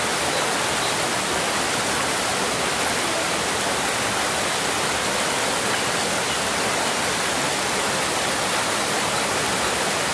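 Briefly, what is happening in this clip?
Steady rush of water pouring over a low concrete weir and churning into white water below, even and unbroken throughout.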